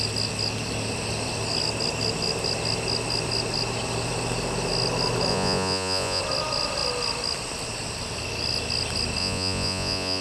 TaoMi Lane, Puli Township - Morning, mountain road
Early morning, Bird calls, Frogs sound, Sound of insects, Chicken sounds
Zoom H2n MS+XY
Nantou County, Puli Township, 桃米巷11號, 30 April 2015